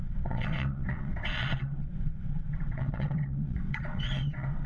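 Wind buffeting the microphone and water rushing past the hull of a sailing yacht heeled in rough sea, with bursts of spray hiss as the bow slams through waves. A short high squeak comes near the end.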